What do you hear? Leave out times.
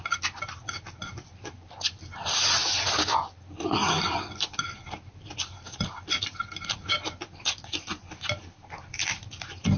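Close-up eating sounds: many short crunchy chewing clicks with a few longer breathy slurps or breaths.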